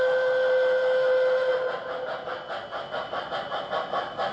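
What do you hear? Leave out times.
MTH Premier O-gauge Shay locomotive's onboard sound system: rapid, even steam chuffing throughout.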